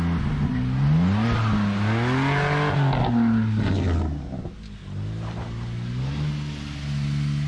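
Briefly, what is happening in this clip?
F80 BMW M3's twin-turbo inline-six revving up and down several times, its pitch climbing and falling.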